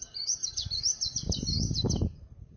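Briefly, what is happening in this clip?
Caged white-eye singing in the 'líu pha chòe' style.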